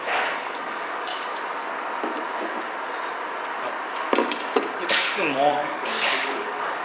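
Metal chopsticks clinking against a stainless steel bowl, then a few sharp knocks as the bowl is set down on the table with the chopsticks across it, followed by two short scrapes and a brief squeak.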